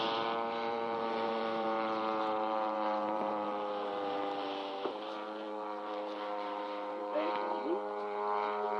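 Zenoah G-38 two-stroke gas engine of a radio-control Fly Baby model plane, running steadily in flight with its propeller. Its buzzing note sinks slightly in pitch, then rises again.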